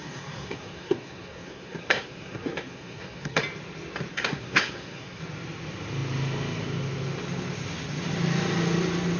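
Metal door handles clinking and knocking against each other and the shop's fittings as they are handled: a handful of sharp clinks, the loudest about four and a half seconds in. Under them a steady hum that swells over the last few seconds.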